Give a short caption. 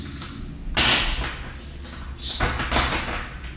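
Sharp metal clicks and clacks from a door knob lockset being worked by hand.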